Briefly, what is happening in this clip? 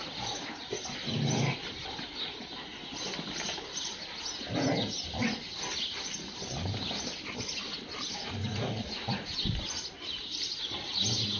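Dogs giving a few short barks here and there, over steady chirping of many small birds.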